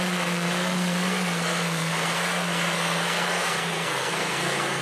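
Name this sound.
tractor engine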